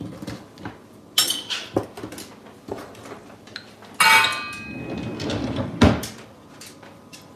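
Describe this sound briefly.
Small stainless-steel bowls clanking and rattling on a stone countertop as an African grey parrot knocks them about with its beak: about ten sharp, irregularly spaced metal clatters, each with a short ring.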